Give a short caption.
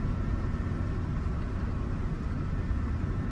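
Suzuki FX hatchback heard from inside the cabin while driven flat out near its top speed: a steady engine drone mixed with road and wind noise, with a thin, steady whine above it.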